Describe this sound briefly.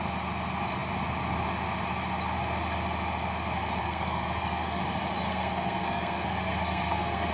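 Komatsu D50A crawler bulldozer's diesel engine running steadily under load as it pushes a pile of sandy soil, getting louder as it comes closer.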